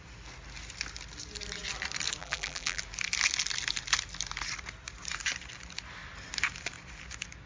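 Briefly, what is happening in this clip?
KT-250B date and candy wrapping machine running with a steady low hum.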